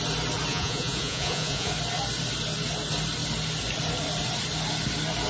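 Kitchen tap running steadily into the sink while raw chicken is rinsed and cleaned, with a low steady hum underneath.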